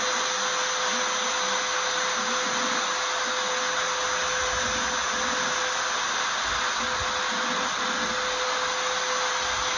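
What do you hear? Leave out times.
CNC router spindle running with a steady high whine while a 1/4-inch V-bit engraves lettering into aluminium sheet, over a constant hiss of cutting.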